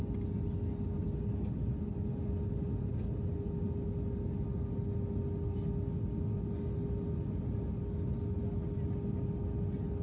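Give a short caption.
Cabin noise of an Airbus A320-232 on approach with flaps extended, heard from a window seat over the wing: a steady rumble of airflow with the hum of its IAE V2500 engines.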